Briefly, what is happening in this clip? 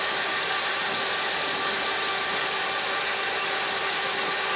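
Kubota DR575 five-row combine harvester running under load as it cuts rice: a steady diesel engine hum with a constant whine from the cutting and threshing machinery.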